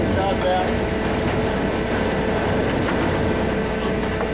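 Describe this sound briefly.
Crush-pad machinery running steadily, a forklift and a grape hopper's conveyor, as a bin of grapes tips into the stainless hopper.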